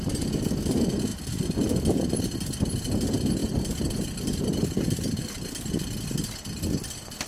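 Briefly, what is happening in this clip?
Airfield noise.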